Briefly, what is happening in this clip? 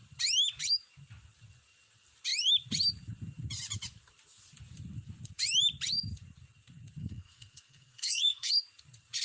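A cucak ranting, a green leafbird, singing.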